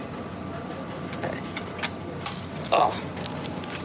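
A 500-yen coin dropped onto the pavement: a sharp metallic clink about two and a half seconds in, followed by a brief high ringing.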